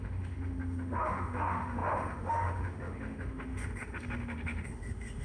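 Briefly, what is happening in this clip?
Wolfdogs panting, in three bouts of quick, rhythmic breaths over a low rumble.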